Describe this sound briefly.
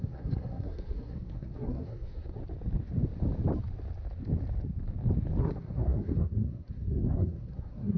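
Wind buffeting a body-worn camera's microphone as a skier descends, with the hiss and scrape of skis on packed snow through the turns.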